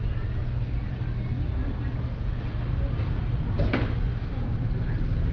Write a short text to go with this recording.
Outside the market, Bird call, Small village, traffic sound, Chicken cry, Binaural recordings, Sony PCM D100+ Soundman OKM II